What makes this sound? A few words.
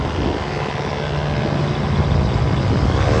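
aircraft engine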